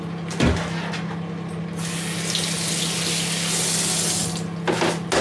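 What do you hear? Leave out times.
Microwave oven humming steadily while it heats.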